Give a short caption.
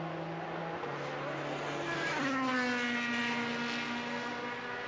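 Endurance race cars, GT cars and prototypes, driving by one after another at racing speed.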